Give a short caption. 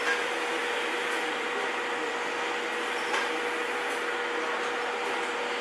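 Steam train standing at a platform.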